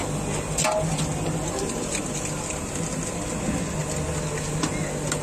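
Metal spoon scraping and clinking against steel pots while puffed rice is scooped and spiced chickpeas are ladled, with a few sharp clinks, the loudest about half a second in. A steady low hum runs underneath.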